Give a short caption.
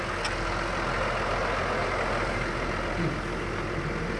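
New Holland front-loader tractor's diesel engine working hard.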